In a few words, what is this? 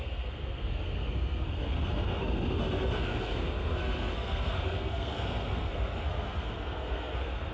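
jet airliner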